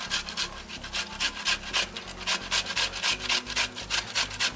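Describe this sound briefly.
Ripe tomatoes grated on the coarse side of a metal box grater.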